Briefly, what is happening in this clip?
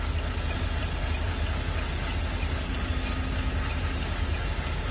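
Semi-truck diesel engine idling with a steady low rumble, heard from inside the cab, while the truck slowly backs into a parking space.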